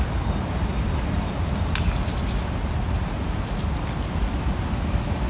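A person eating noodles with chopsticks: scattered short, wet mouth clicks and smacks as she slurps and chews, over a steady low rumble.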